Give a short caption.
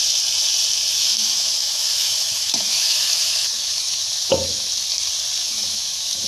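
Onion, tomato and green-chilli masala sizzling in oil in a metal karahi while a slotted metal spoon stirs it, scraping and clicking against the pan.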